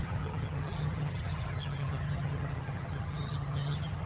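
Outdoor background sound: a steady low rumble with faint, scattered bird chirps.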